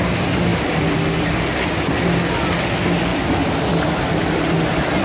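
Steady splashing hiss of fountain jets falling into a pond, with a faint low drone that comes and goes underneath.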